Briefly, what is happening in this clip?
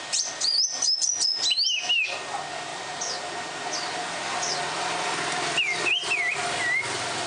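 Caged songbird calling.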